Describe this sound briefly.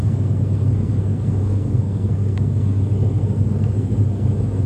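Steady low drone of a high-wing turboprop airliner's engines and propellers, heard from inside the passenger cabin as the plane climbs out after takeoff.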